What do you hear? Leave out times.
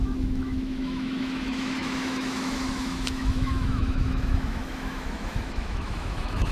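Wind buffeting the microphone over waves washing onto a sandy beach.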